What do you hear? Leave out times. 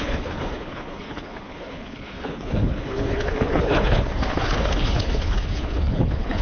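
Mountain bike ridden over a wet, puddled trail: wind buffeting the camera microphone over the rumble of tyres and the rattle and clatter of the bike on rough ground.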